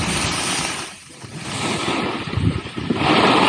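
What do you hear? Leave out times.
Wind buffeting the microphone and skis hissing over packed snow during a downhill run.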